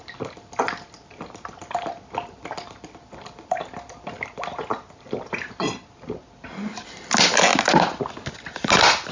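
Drinking water from a plastic bottle: a run of soft gulps and swallowing clicks, a few a second. Near the end, two loud bursts of handling noise, the second shorter than the first.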